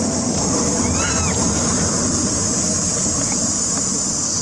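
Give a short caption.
Steady, high-pitched chorus of insects.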